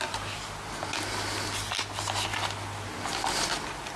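Plastic clicks and light rattling from a multi-disc DVD case being handled while a disc is pried off its snap-in centre hub. The loudest single click comes about halfway through, with a quick cluster of smaller clicks near the end.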